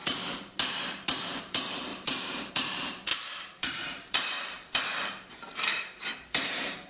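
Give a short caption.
Hand hammer striking a punch driven into red-hot leaf-spring steel on an anvil, hot punching a pin hole in a knife blank.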